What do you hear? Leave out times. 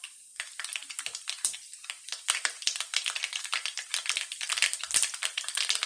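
Cumin seeds spluttering in hot oil in a frying pan: a dense run of small, sharp crackles and pops.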